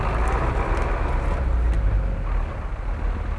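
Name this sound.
truck engine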